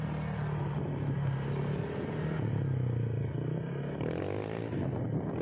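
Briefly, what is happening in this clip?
Honda Click 150 scooter's single-cylinder engine revved with the throttle pulled wide open, breathing through an MT8 aftermarket exhaust pipe. The exhaust note is loud, and its pitch rises and falls with the throttle.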